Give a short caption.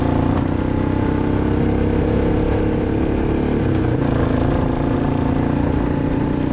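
2006 Arctic Cat 500 ATV's single-cylinder four-stroke engine running while riding.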